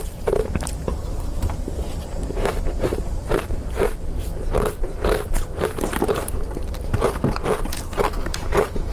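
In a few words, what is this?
ice eating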